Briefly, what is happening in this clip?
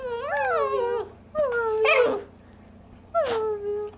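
A Bugg (Boston terrier–pug mix) dog making about a dozen vocal calls in a row, each starting high and sliding down in pitch.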